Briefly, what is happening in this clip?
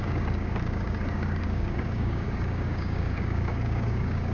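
Small motorboat's engine running steadily at low speed with an even low hum.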